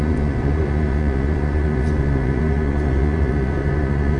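Airbus A320's jet engines heard from inside the cabin in flight: a loud, steady rumble with a constant hum of a few steady tones over it.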